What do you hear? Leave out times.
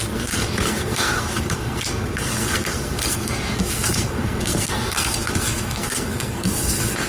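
Oracle cards being picked up off a board and handled in the hands: a run of light, irregular clicks and taps of card on card.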